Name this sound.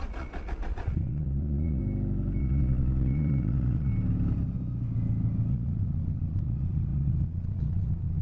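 car engine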